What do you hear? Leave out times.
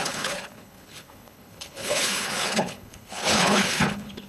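A metal baking tray being slid out of a steel oven: a run of metal-on-metal knocks and clicks with longer scraping slides in between.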